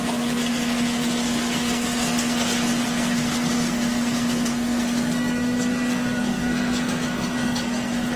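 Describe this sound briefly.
Tractor-driven plum harvester running steadily: a continuous engine and machinery drone with a strong, even hum.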